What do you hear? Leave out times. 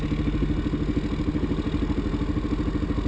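ATV engine idling steadily, an even low pulsing that holds without revving.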